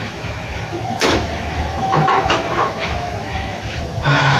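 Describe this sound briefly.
Scattered clicks and clunks from a stalled motorcycle being handled and worked on by hand, with no engine running.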